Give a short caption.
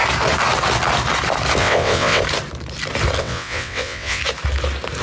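Diamond painting canvas and its paper sheet being rolled up by hand: paper crinkling and rustling in quick, uneven rubs.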